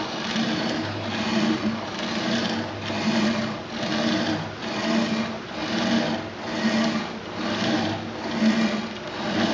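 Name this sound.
pen on paper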